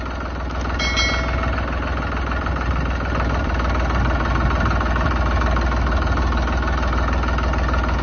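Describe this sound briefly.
Tractor engine idling steadily, with a strong low rumble.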